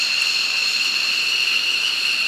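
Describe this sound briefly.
F-16 Fighting Falcon's jet engine whining steadily at taxi power: a high-pitched, two-tone whine over a hiss.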